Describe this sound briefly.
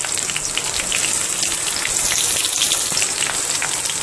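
Chopped onion frying in hot oil with cumin seeds in a kadai: a steady sizzle with many small crackles.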